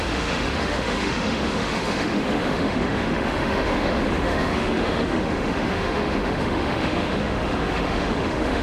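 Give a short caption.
Freight train passing close by.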